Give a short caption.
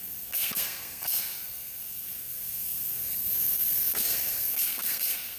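Pneumatic nail guns firing nails into wooden pallet boards: about a dozen sharp shots, singly and in quick runs of two or three, with a hiss that swells and fades between them.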